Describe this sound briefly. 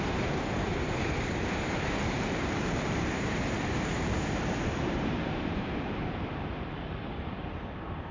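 E2 series Shinkansen coupled with an E3 series Komachi set passing through a station at speed.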